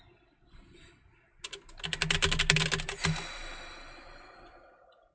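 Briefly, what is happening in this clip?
Typing on a computer keyboard.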